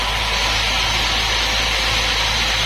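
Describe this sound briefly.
Sawmill band saw running and cutting lengthwise through a big mahogany log: a steady, unbroken sawing noise with a low, regular pulse from the machine underneath.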